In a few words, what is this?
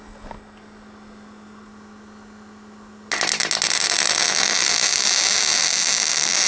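plasma cutter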